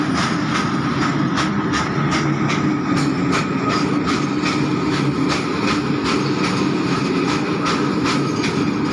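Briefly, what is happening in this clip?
Freight train's tarpaulin-covered open wagons rolling past at close range: a steady loud rumble of wheels on rail with repeated clicks as the wheels cross rail joints.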